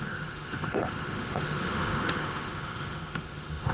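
A handful of sharp knocks and clicks from the kayak and its home-built pedal frame and camera mount being jostled as the kayak is moved on the sand. The loudest is a double knock about a second in, and all of them sound over a faint steady hiss.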